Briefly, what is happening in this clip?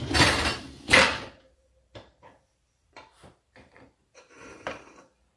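Racks and cutlery tray of a Whirlpool WFO3P33DLXUK dishwasher sliding on their rails, with loaded dishes rattling.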